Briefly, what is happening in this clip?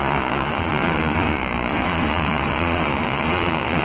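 Volvo B9SALF articulated city bus pulling away from the stop, its diesel engine running steadily under load amid street traffic.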